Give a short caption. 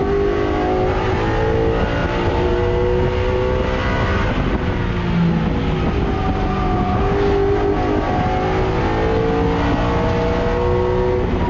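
Coyote V8-swapped Ford Mustang race car's engine heard from inside the cabin, pulling hard at full throttle with its pitch rising through the gears.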